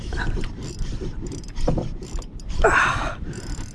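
Shimano spinning reel being cranked while playing a fish on an ultralight rod: the rotor and gears whirring and clicking against a rumble of handling, with a brief louder rasp about three seconds in.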